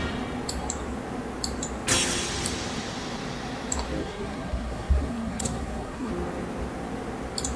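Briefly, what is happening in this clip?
Computer mouse clicking: a series of short, scattered clicks, several in quick pairs, over a faint low hum.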